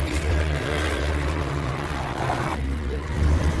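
A steady low rumble, with vegetables being dropped and stirred into a steel cooking pot.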